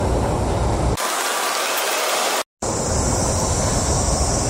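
Outdoor ambience spliced from short clips with abrupt cuts: a low rumble, then about a second in a stretch of plain hiss, a brief dropout to silence, and the rumble again joined by a steady high-pitched drone.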